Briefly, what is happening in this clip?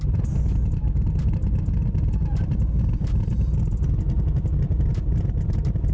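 Drag-racing pickup truck's engine idling, loud and steady, with most of its sound deep and low and no revs.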